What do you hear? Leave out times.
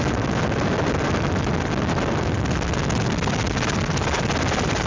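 Helicopter engine and rotor noise heard steadily from inside the cabin, with a faint steady high whine over it.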